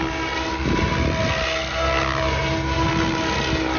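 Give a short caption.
SAB Goblin Genesis RC helicopter flying aerobatics, its rotors and drive making a steady pitched whine.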